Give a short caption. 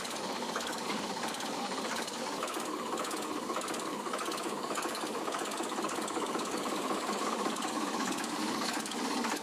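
Ford 3600 tractor's three-cylinder diesel engine idling close up with a steady, rapid clatter.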